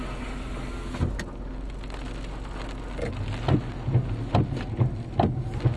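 Wind-driven rain in a tornado's rain wrap, heard from inside the chase vehicle: a steady rush, then from about three seconds in, heavy drops pelting the roof and windshield in irregular knocks.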